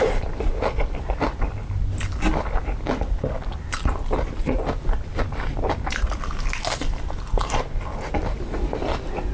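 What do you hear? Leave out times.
Close-miked chewing and biting of pork and rice eaten by hand, full of short crunches and clicks.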